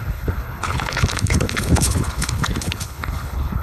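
Footsteps scuffing and crunching on loose rock and gravel during a downhill scramble, a quick irregular run of clicks and scrapes that thickens about a second in, over a low rumble.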